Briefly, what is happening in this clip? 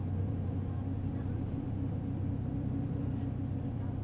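Mercedes-Benz O 530 Citaro city bus's diesel engine running at a steady, even pitch, heard from inside the rear of the bus.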